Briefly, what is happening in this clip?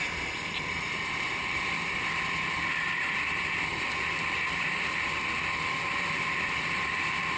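Rigid inflatable boat under way, its outboard motor running steadily with an even wash of water and air noise.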